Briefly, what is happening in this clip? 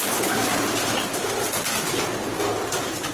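Pigeons cooing, with scattered clicks and crunches of footsteps on a debris-strewn floor.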